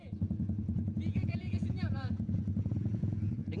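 Honda Dash FI underbone motorcycle engine idling loudly with a steady, even beat. It comes in suddenly about a third of a second in.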